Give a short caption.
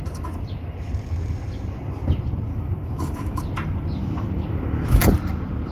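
European goldfinch calls.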